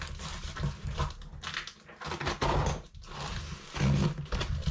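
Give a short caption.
A parcel being opened and its contents handled: irregular rustling of packaging, scraping and short knocks.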